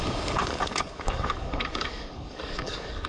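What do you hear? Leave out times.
Wind buffeting the microphone and water moving against a plastic sit-on-top kayak's hull, with a few light knocks and clicks of gear on the deck.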